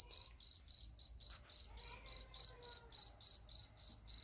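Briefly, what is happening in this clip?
A cricket chirping: a quick, even run of short, high-pitched chirps at one steady pitch, pausing briefly a few times.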